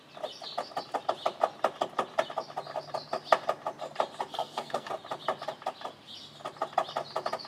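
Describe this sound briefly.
Fox squirrel gnawing on the lip of a metal rain gutter: a rapid, rhythmic rasping like sawing, with the gutter reverberating.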